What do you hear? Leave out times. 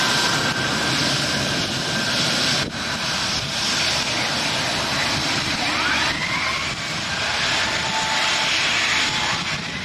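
Boeing 747 freighter's four jet engines running at taxi power as it rolls past: a steady rushing roar with a high whine on top.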